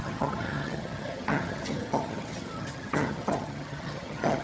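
Tennis ball rally: about six light, sharp knocks of the ball off racket strings and off a timber deck, spaced irregularly from half a second to a second apart.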